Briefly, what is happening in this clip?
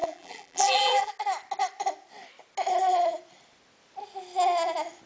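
A 13-month-old baby boy babbling and laughing in about half a dozen short, high-pitched vocal bursts.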